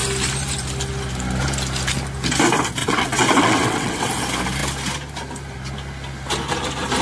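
A JCB 3DX backhoe loader's diesel engine runs steadily. About two and a half seconds in, a bucketful of broken rock is dumped into a steel tractor trolley, and the stones crash and clatter against the metal bed for about a second and a half.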